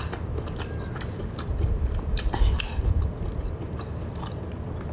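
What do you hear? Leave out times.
Sticky clicks and squelches of cooked abalone being pulled from its shell by hand.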